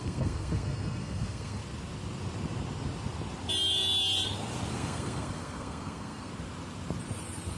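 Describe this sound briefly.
Road traffic heard from a moving motorbike.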